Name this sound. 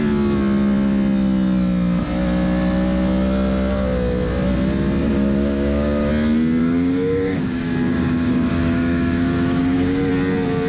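motorcycle engine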